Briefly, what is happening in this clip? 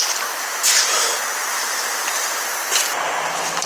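Handling noises and scattered light clicks.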